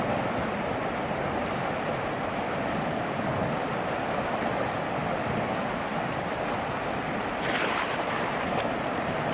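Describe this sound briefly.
Steady rushing of a fast-flowing, flood-swollen river.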